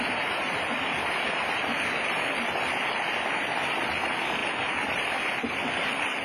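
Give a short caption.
Lecture audience applauding steadily.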